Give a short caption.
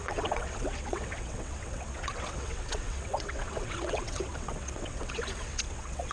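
Kayak paddle working in calm water: scattered drips and small splashes.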